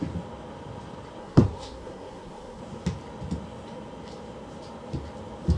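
Kittens pouncing and wrestling on a floor: scattered soft thumps and scuffs from their paws and bodies, the loudest thump about one and a half seconds in, over a faint steady hum.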